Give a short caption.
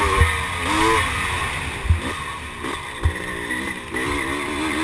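1978 Husqvarna CR390's single-cylinder two-stroke engine revving up and down hard as the bike is ridden at race pace, heard from onboard. Several sharp knocks stand out over the engine.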